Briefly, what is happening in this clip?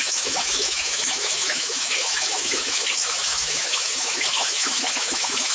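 Small waterfall: a thin curtain of water falling off a rock ledge into a shallow pool, splashing steadily. It is a high, even wash of sound dotted with many small drop splashes.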